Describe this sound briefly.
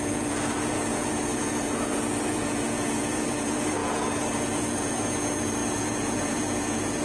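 EMCO CNC lathe running: a steady mechanical hum made of several held tones over a broad hiss, with a few short swells as its axes and turret move.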